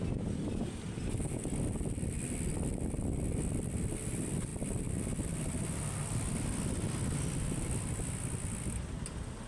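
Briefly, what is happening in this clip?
Wind buffeting the microphone while riding along a street, a rough, gusty rumble over road and traffic noise.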